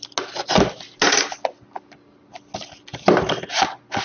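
A utility knife slicing the seal tag of a cardboard trading-card box, then the box's cardboard lid pulled open. The result is a run of short cutting and tearing noises in two bunches, one at the start and one past halfway.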